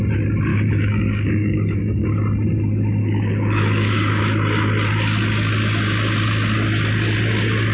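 Tractor's diesel engine running steadily while the tractor is driven along the road, a constant low drone at an even speed.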